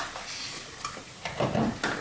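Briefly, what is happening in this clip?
Scattered knocks, creaks and scrapes of plastic as the stiff lower half of a Ford Focus Mk III airbox is tugged and worked loose from its rubber mounts.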